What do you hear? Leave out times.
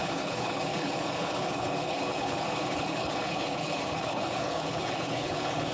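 CNC milling machine's spindle running with a small cutter milling thin aluminium plate: a loud, steady whine with a hiss.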